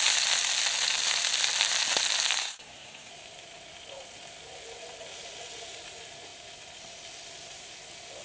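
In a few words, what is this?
frying pan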